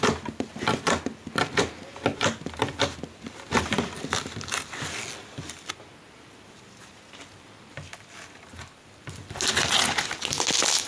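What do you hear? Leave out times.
Hands kneading and pressing a lump of slime: irregular sticky crackles and small pops.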